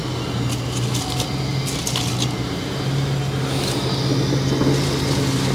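A steady, low, fixed-pitch machine hum, like a motor running, with a few faint light ticks.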